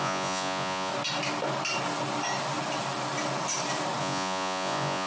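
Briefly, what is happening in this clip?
Scattered light clicks and taps of a ladle and plate against a flat dosa pan (tawa) as batter is poured and spread, over a steady low hum.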